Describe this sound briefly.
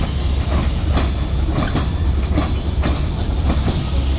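Freight train cars rolling past, a steady low rumble with repeated clickety-clack of the wheels over the rail joints.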